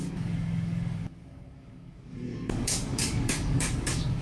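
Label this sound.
workshop noise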